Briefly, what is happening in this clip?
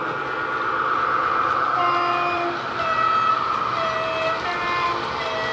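Sound decoder of a model Class 41 Warship diesel-hydraulic locomotive playing its diesel engine running, through the model's speaker.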